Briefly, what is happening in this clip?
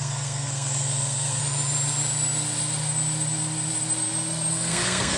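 Turbocharged Cummins diesel pickup making a full-throttle nitrous pull on a chassis dyno.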